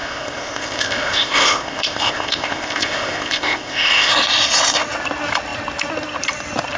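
Biting and chewing grilled chicken: sharp crunchy clicks and a longer noisy bite about three and a half seconds in, over a faint wavering insect buzz.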